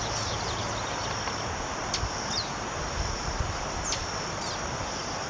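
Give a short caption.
Female lined seedeater (bigodinho) giving short, high call notes that slur downward, at irregular intervals, over a steady high insect drone. A low rumble comes and goes.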